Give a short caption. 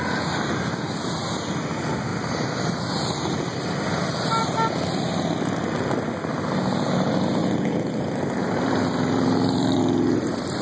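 A long procession of cruiser and touring motorcycles riding past one pair after another, a steady engine din that swells and fades as each group goes by.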